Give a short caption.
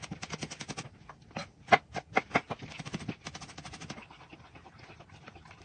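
Chef's knife chopping shallot on a plastic cutting board: a quick, even run of taps.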